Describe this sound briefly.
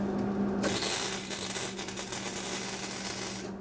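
Hobart wire-feed (MIG) welder striking an arc on steel.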